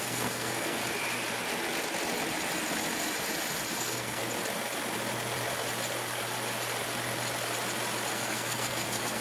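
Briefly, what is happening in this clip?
Milling machine face-milling a 6061 aluminum plate with a face mill under cutting fluid: the belt-driven spindle and motor run steadily with continuous cutting noise on a light cut.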